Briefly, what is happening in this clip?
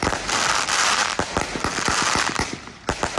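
Mad Fire Box firework cake firing shot after shot.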